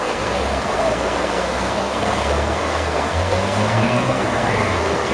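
River water running over shallow rapids, a steady rush. A faint low hum rises and falls through the middle.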